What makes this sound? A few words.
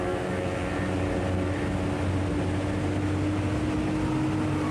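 road traffic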